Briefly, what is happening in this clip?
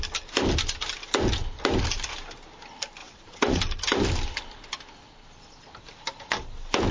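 Bamboo basket weaving: thin split-bamboo strips crackling and clicking as they are worked into the weave, with repeated runs of quick sharp knocks as a knife blade beats the strips tight.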